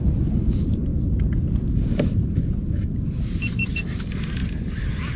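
Wind buffeting the microphone with a steady low rumble, with a few small handling clicks and three short, high, evenly spaced beeps about three and a half seconds in.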